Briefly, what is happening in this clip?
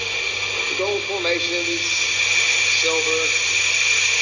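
A steady, loud hiss runs throughout, with indistinct voices talking off and on through the first two-thirds or so.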